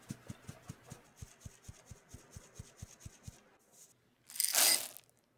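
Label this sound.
cookie dough mixing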